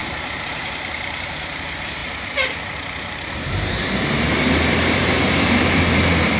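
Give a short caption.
1999 Pierce Dash fire engine's Detroit Diesel Series 60 running as the truck pulls out and drives off.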